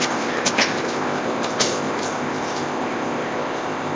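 A tennis ball knocking sharply several times in the first two seconds as it shoots out of an exhaust pipe and bounces across a concrete floor, over a steady rushing noise.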